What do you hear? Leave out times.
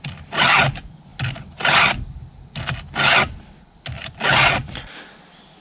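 Stihl 2-in-1 file sharpener being pushed along a dull Stihl MS170 chainsaw chain, its round and flat files rasping on the cutters.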